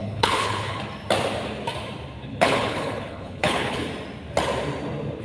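Badminton rackets striking a shuttlecock in a rally, five sharp hits about a second apart, each ringing on in the reverberant hall.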